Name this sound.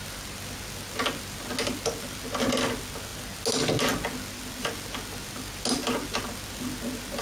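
metal parts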